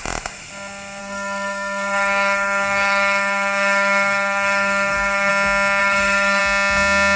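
TIG welding arc: a short crackle of clicks as the arc is struck with high-frequency start, then a steady high-pitched buzz from the arc pulsing at 200 times a second. The buzz grows louder about one and a half seconds in as the current comes up.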